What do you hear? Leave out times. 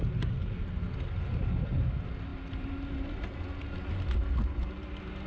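Wind rumbling on the microphone of a GoPro carried on a moving e-bike, over the roll of tyres on a paved path, with a faint high whine that comes and goes.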